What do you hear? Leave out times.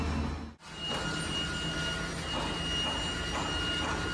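Foundry sand rammed by hand with a wooden rammer into a metal core box.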